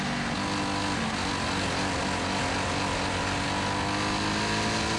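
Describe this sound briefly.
Dirt-track race car engine heard from on board at racing speed.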